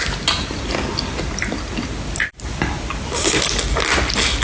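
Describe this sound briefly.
Biting and chewing spicy marinated raw crab, with irregular crunches and cracks of crab shell.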